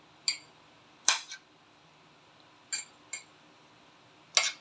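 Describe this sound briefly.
Metal spoon stirring dog kibble and soaked beef in a ceramic bowl, knocking against the bowl in about six short, ringing clinks at uneven intervals.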